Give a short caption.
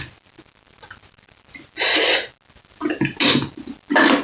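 Close-up mouth sounds of a person eating: wet smacking clicks.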